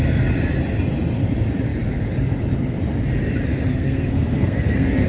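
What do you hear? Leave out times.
Double-stack intermodal freight train's well cars rolling past close by: a steady heavy rumble of steel wheels on rail.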